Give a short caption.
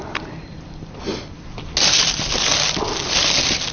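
Plastic bag crinkling and rustling while hands scoop crumbly groundbait and press it into a wire cage feeder.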